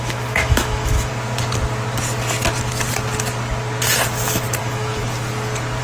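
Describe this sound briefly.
Trading cards being handled and flipped through.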